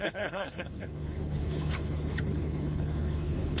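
A fishing cutter's engine running steadily, a low even drone, with a few faint short clicks over it.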